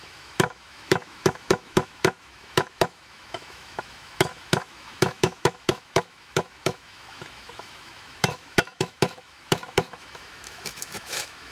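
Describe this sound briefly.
Cleaver chopping lemongrass on a wooden cutting board.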